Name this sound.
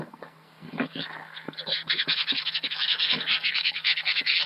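rustling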